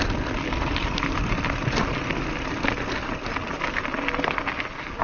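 Mountain bike rolling along a gravel track: tyres crunching over gravel and the bike rattling and clicking over the bumps, over a steady low rumble.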